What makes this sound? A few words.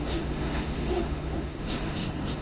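knife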